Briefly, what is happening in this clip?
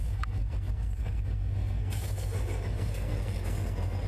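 Diesel locomotive hauling a two-car passenger train, its deep engine rumble growing louder as it approaches.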